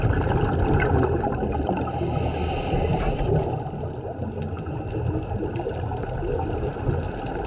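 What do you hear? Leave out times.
Underwater sound of scuba breathing through a regulator, heard over a steady watery rumble with scattered crackling clicks.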